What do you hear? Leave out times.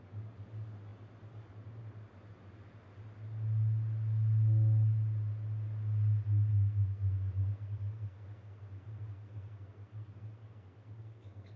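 Ocean ambience: a deep, steady rumble under a soft hiss like distant surf.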